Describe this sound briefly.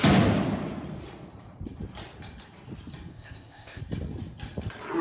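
A young bucking bull bellowing as it bucks out of the chute.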